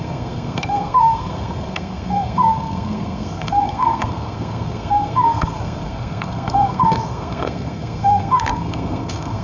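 A bird repeating a short two-note call, a lower note then a slightly higher one, about every second and a half, with scattered sharp clicks.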